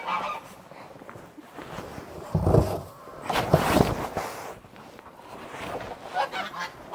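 Footsteps trudging through deep snow, with two louder crunching thumps about two and a half and three and a half seconds in. Geese start honking faintly near the end.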